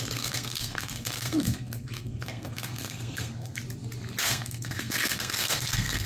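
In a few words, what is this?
card pack wrapper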